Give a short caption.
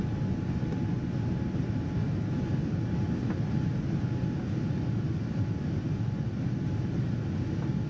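Steady in-flight cabin noise of a Boeing 787-10: an even, low rush of airflow and its Rolls-Royce Trent 1000 engines, heard inside the cabin.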